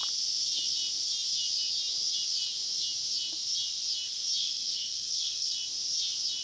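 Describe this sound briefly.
Woodland insects buzzing steadily at a high pitch.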